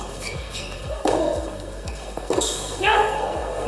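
Tennis ball struck back and forth with rackets in a rally, three hits about a second and a quarter apart. Near the end the hits stop and voices follow.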